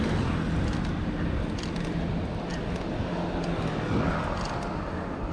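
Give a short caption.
Urban road traffic heard while riding a bicycle: motor vehicles running close by.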